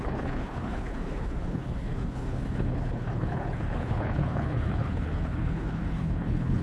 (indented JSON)
{
  "title": "Berlin: Vermessungspunkt Maybachufer / Bürknerstraße - Klangvermessung Kreuzkölln ::: 17.12.2010 ::: 18:03",
  "date": "2010-12-17 18:03:00",
  "latitude": "52.49",
  "longitude": "13.43",
  "altitude": "39",
  "timezone": "Europe/Berlin"
}